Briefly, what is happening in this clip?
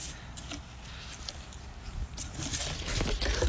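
Scratching and rustling inside a cardboard box as a pileated woodpecker shifts about in it, claws scraping on the cardboard and cloth lining.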